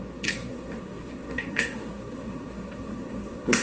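Three sharp clicks, spread across a few seconds with fainter ticks between, from a small toy part being handled. A steady low hum runs beneath.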